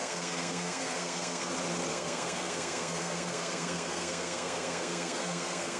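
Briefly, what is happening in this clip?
Airbus A400M Atlas's four Europrop TP400 turboprop engines running steadily with their eight-bladed propellers turning: a loud, even hum over a wide rushing noise.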